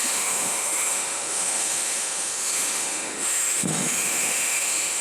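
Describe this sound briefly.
Embroidery thread being pulled through fabric stretched taut in a hoop: a steady rasping hiss in two long stretches, with a few light knocks from the needle and hoop.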